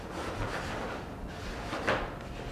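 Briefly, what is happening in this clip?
Thin printing paper rustling and crinkling as hands rub and press it down over an inked fish to transfer a gyotaku print, in a string of uneven strokes.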